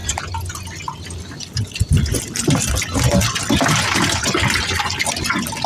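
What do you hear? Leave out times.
Water dripping and splashing irregularly from a fish trap being lifted and emptied, with scattered small knocks and rustles.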